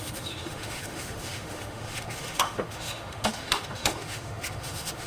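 Camshaft bearing caps and other small metal parts clicking against the aluminium cylinder head of a 1.6 L 16-valve four-cylinder engine as they are fitted by hand. There are about five sharp clicks in the middle, over steady background noise.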